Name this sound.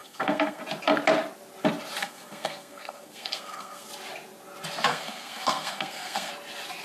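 toy handling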